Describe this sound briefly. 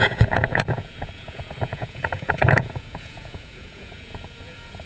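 Handling noise from a GoPro camera in its housing as it is gripped and moved by hand.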